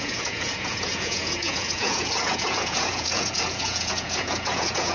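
Water from a garden hose splashing onto a motorcycle and the ground: a steady hiss with irregular splashes, a little louder from about two seconds in.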